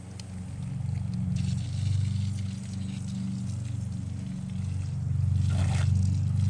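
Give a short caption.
Outdoor wall spigot turned on to fill an expandable garden hose.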